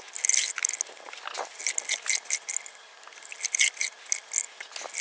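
Wet cloth diapers being squeezed and wrung out by hand in a bucket of soapy rinse water, making a run of short, irregular wet squelches and crackles.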